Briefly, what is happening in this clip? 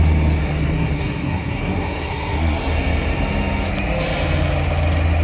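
Engines of two automated side-loader garbage trucks running and moving, the low rumble swelling and easing as they pull along.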